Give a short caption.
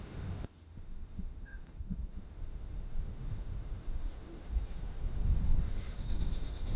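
Outdoor ambience.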